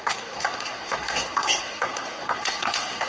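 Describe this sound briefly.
Plastic table tennis ball.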